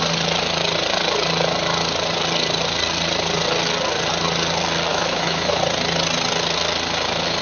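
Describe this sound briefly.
Turbine helicopter running on the ground, its engine and main rotor giving a steady low hum with an even, slow beat from the rotor.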